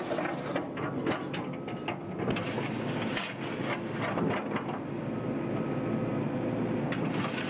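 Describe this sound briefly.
Construction machinery working.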